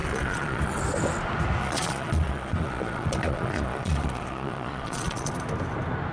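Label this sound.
traffic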